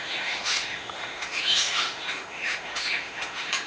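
A steel knife blade scraping tempered green chillies and spices out of a steel ladle into a bowl of whisked curd: irregular metal-on-metal scraping, with a few sharp clicks near the end.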